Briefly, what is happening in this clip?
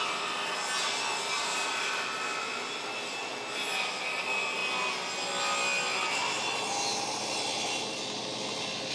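Shopsmith table saw ripping a board on its tilted table.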